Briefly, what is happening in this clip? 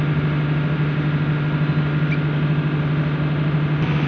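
Steady low hum of a running machine.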